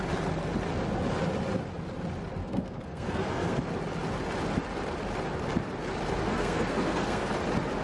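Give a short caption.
Rain and wind noise: a loud, steady rushing with small ticks scattered through it.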